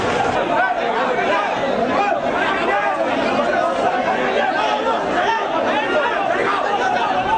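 Crowd chatter: many people talking and calling out at once, a dense babble of overlapping voices with no one voice standing out.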